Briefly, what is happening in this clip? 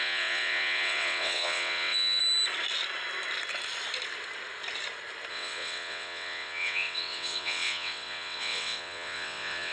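Birds chirping over steady outdoor background noise, with short electric whines from the radio-controlled model excavator's motors as it digs and swings.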